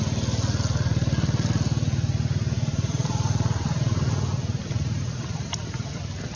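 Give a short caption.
Outdoor background noise: a steady low rumble like motor traffic.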